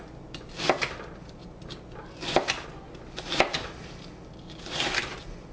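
Kitchen knife cutting a red onion on a wooden cutting board: about five slow, uneven cuts, each ending in a knock of the blade on the board.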